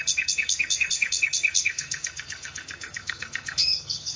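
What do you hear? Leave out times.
Songbirds calling and singing, one phrase after another with abrupt changes between them: fast pulsing trills, high thin buzzy notes and scattered chirps.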